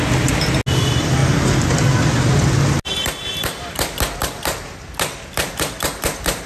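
Loud steady background din with a low hum. It cuts off suddenly about two and a half seconds in, giving way to a quick run of sharp knocks, several a second.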